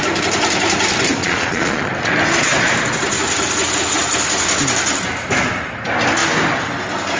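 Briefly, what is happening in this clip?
Chain link fence weaving machine running: a fast, steady mechanical clatter.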